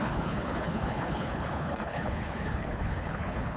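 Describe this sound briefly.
VMZ-5298.01 trolleybus running: the steady hum of its electric drive over road noise, swelling and fading slowly.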